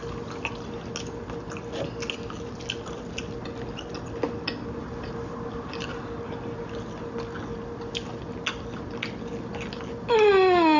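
People eating chicken wings: faint wet chewing with small clicks and smacks, over a faint steady hum. Near the end a loud drawn-out voiced sound, a long hum or exclamation, slides down in pitch for about two seconds.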